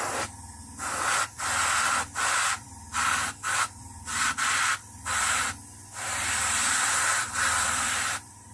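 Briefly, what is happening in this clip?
An airbrush spraying paint in short hissing pulses as its trigger is pulled back and released again and again.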